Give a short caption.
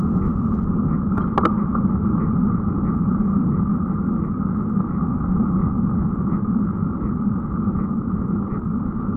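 Steady rolling noise of a bicycle on rough, cracked asphalt, picked up by a rear-facing camera mounted on the bike.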